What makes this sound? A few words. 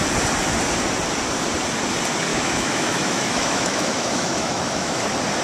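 surf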